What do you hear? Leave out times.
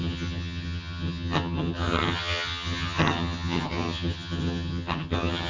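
Traxxas X-Maxx RC monster truck's electric motor whining as it revs up and down, over steady wind noise on the microphone.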